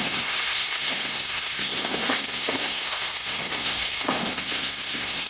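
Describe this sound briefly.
Sliced shallots, garlic and onion sizzling in hot oil in a wok as they are sautéed, with a spatula scraping across the pan in irregular strokes as they are stirred.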